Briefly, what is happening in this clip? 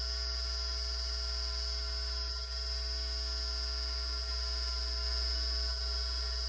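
Loud, steady electrical hum and buzz: a low hum with a high-pitched whine and many steady tones between.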